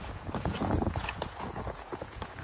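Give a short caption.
Crunching, step-like strokes of a splitboard skinning uphill through fresh powder.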